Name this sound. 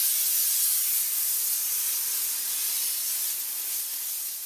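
steam cleaner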